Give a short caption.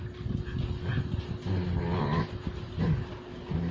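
A puppy and a larger dog play-fighting, with repeated short growls and grunts.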